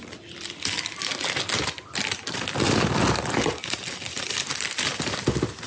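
Clear plastic zip-lock bag crinkling as its press seal is pulled apart and the bag is handled: irregular crackles, loudest around the middle.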